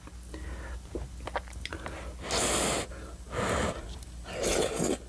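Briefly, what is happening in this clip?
Close-miked eating: a person chewing soft, chewy tteokbokki rice cakes in creamy rose sauce, with many small wet mouth clicks. A few louder slurps come through.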